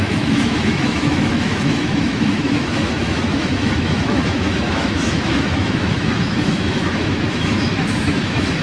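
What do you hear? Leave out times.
Freight train cars (tank cars and boxcars) rolling past: a steady rumble of steel wheels on rail, with a few sharp clicks along the way.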